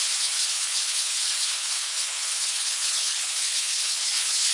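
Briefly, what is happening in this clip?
Wind blowing through tree leaves.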